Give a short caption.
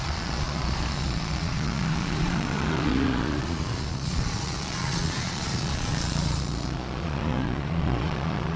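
Busy city street traffic: a steady mix of passing vehicle engines and road noise.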